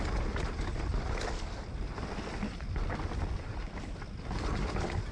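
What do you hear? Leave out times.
Wind buffeting the microphone during a fast mountain-bike descent, with the bike rattling and knocking over a rough dirt trail in many short clatters.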